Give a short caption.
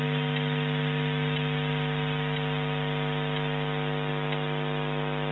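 Steady, faint electrical hum with a stack of even overtones and light hiss, at near-silent level.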